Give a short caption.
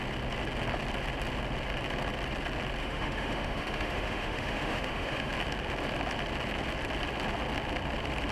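Steady in-cabin driving noise of a 2008 Ford Crown Victoria Police Interceptor on a wet road: tyres on wet pavement and the 4.6-litre V8 running, picked up by a windshield dashcam's microphone.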